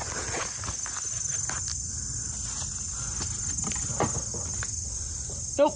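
Insects trilling steadily in a high, continuous chorus, over a low rumble with a few soft clicks of footsteps or handling. A brief, sharp louder sound cuts in once about five and a half seconds in.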